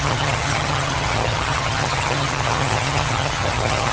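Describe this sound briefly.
Small creek flowing steadily, an even rushing babble of water, with a low steady hum underneath.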